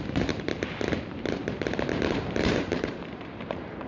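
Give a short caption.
Aerial fireworks going off all around: a continual run of bangs and rapid crackles.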